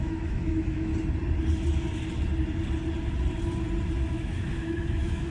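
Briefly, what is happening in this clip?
Freight train of tank wagons rolling steadily past at close range: a continuous rumble of wheels on the rails, with a steady tone running through it.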